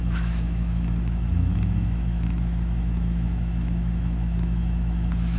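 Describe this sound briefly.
Domestic cat purring steadily, close up: a low, continuous, finely pulsing rumble.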